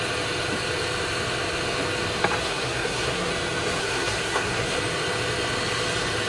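Steady background hiss with a faint hum, and a couple of faint small clicks from hands handling a wire and its small rubber seal.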